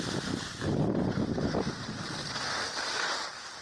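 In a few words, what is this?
skis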